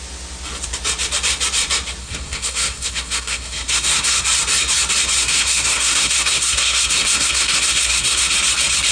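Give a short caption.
A cane clarinet reed rubbed by hand on sandpaper laid over a glass plate, a dry scratchy sanding sound.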